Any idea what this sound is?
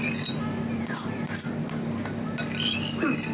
Sound effects > Objects / House appliances
Ceramic Plate and Spoon Scratching While Eating
A realistic sound of a metal spoon scratching gently against a ceramic plate while eating. Captures the subtle scraping and clinking noises typically heard during a meal. Ideal for use in cooking scenes, ASMR videos, restaurant ambience, or any food-related audio project.